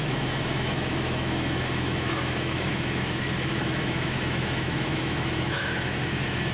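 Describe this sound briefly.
Baler-twine production line running: inflow twister and tape-line machinery giving a steady mechanical drone with a low hum.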